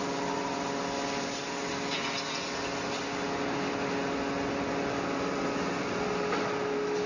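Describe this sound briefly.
Large forging press and its hydraulic machinery running during hot forging of a steel dish head: a steady machine hum with a few held tones that shift slowly, over a constant hiss.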